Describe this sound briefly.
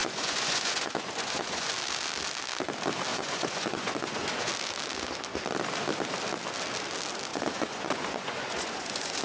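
Fireworks going off: a dense, continuous crackling of many small pops.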